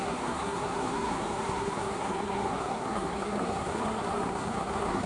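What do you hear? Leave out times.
Vehicle engine running steadily at idle, with no change in speed.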